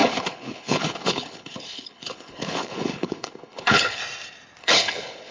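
Cast iron pipe being struck and shattering, several sharp strikes, the loudest two in the last two seconds.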